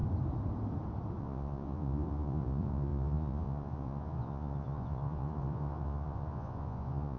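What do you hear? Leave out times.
Outdoor ambience: a steady low rumble, with faint, short, high-pitched bird chips now and then.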